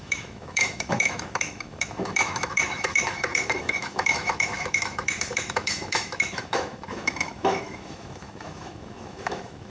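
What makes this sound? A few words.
teaspoon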